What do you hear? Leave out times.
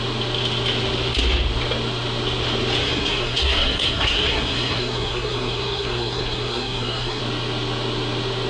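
Metal tools and parts clinking and knocking on a milling machine's table and rotary table setup, in irregular sharp taps, over a steady low hum.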